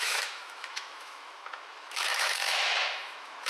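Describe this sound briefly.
Small cordless Makita power tool running in bursts on the Torx bolts of a ZF 6HP26 automatic transmission's sump pan.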